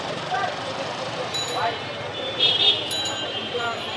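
Busy street-market ambience: a crowd chattering and traffic passing. About three seconds in, a brief high-pitched sound, the loudest thing here, cuts through.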